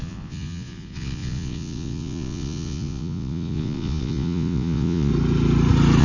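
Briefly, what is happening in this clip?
Go-kart's small engine running steadily.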